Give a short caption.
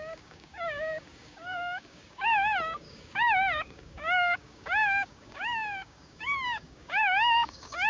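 A young puppy whimpering and crying over and over.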